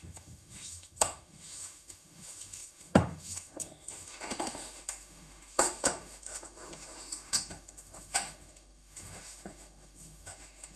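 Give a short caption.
Hand scraping wet ground tomato paste off a rough stone grinding slab, with a few scattered sharp knocks and clinks.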